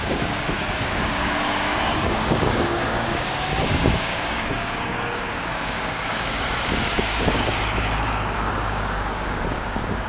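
Road traffic noise: a steady low engine rumble with road hiss from motor vehicles running nearby.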